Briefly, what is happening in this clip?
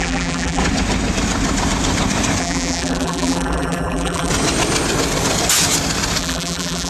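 An Indian Railways ALCo diesel locomotive blows its multi-tone horn.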